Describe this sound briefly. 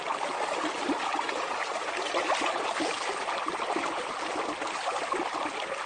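Steady running water, with splashing and dripping from clothes being hand-washed and wrung out over a bucket; a couple of louder splashes stand out.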